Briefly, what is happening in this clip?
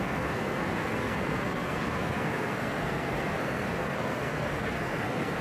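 Very heavy rain falling on a greenhouse roof: a steady, dense hiss with no letup.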